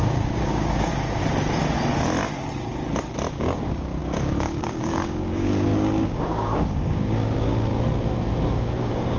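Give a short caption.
Four-stroke dirt bike engine running on a trail, its pitch rising and falling with the throttle.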